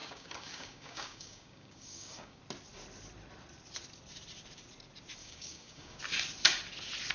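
Sheets of drawing paper rustling and sliding in irregular bursts as they are handled, with a sharp click about two and a half seconds in and a louder one about six and a half seconds in.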